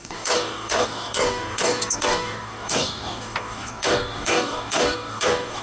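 Hammer striking metal on a truck's steering gear, about a dozen sharp blows at roughly two a second with a short ring after each, pausing briefly midway.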